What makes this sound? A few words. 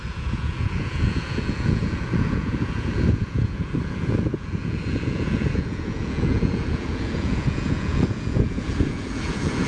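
jet airliner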